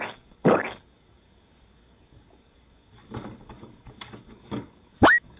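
A squeezed mesh-bead squishy ball squelches twice near the start. A little later come light clicks of plastic toys being shifted in a plastic tray, then a short, loud rising squeak shortly before the end. A faint steady high whine runs underneath.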